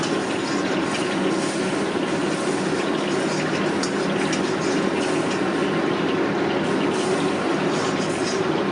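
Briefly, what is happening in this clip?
Wok frying over a high-flame gas burner: a steady roar with oil sizzling.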